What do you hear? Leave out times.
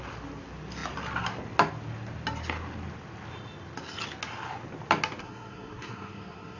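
Perforated metal spatula stirring shredded cabbage and minced beef in a metal pan, with irregular scrapes and clinks against the pan.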